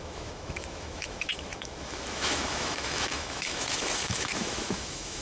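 Scattered sharp clicks and light knocks of ice-fishing gear handled with gloved hands, bunched together through the middle, over the low rustle of clothing. A brief high squeak comes right at the start.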